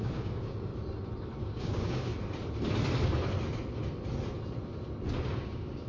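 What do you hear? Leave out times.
Cabin ride noise of a Proterra BE40 battery-electric transit bus under way.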